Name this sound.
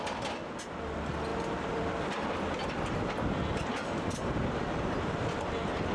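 hydraulic breaker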